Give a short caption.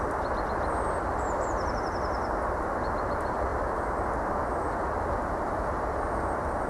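Steady low outdoor background rush with small songbirds calling faintly over it: high chirps and two quick runs of descending notes.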